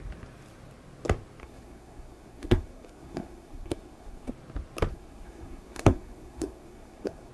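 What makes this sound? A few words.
slime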